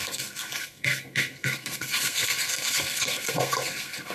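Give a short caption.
Wet banana bread batter of mashed banana, eggs and oil being stirred in a plastic mixing bowl: a continuous stirring noise.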